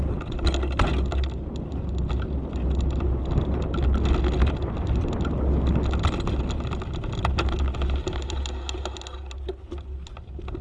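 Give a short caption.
Mountain bike on a dirt trail, heard through a handlebar-mounted GoPro: a steady clatter of small rattles and ticks from the bike over the bumps and tyres rolling on dirt, over a low wind rumble.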